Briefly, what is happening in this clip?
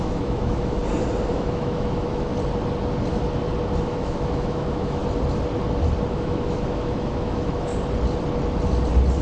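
Inside a Hong Kong Light Rail Phase 5 car.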